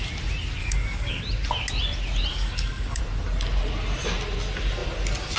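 Small birds chirping in the background, a few short twittering calls in the first half, over a low steady hum. A few sharp clicks and a brief rustle near the end come from handling nearby.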